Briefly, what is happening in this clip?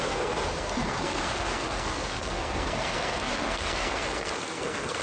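Sea water washing and splashing against a rocky shoreline.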